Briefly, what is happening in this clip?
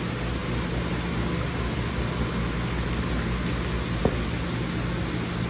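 Steady low hum and hiss of running machinery.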